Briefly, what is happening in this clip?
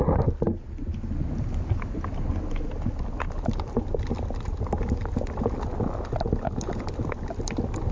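Underwater ambience picked up by a submerged camera.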